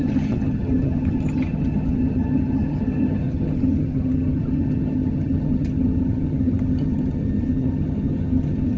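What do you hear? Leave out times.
Airbus A320neo's turbofan engine heard from inside the cabin, running steadily on the ground: a deep rumble and hum under a thin, steady fan whine.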